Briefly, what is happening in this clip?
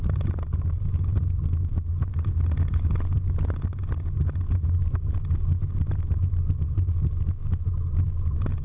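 Socata Rallye 235 tow plane's six-cylinder piston engine running at low power as the taildragger taxis on grass, heard from inside the cockpit as a loud, steady drone.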